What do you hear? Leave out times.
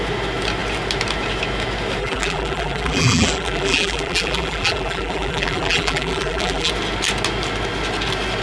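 Light rustling and scattered small clicks of wires and a braided textile cable sleeve being handled as the cables are tucked into the wrap, over a faint steady hum.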